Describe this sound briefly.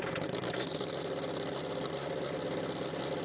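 Peugeot diesel car engine being cold-started.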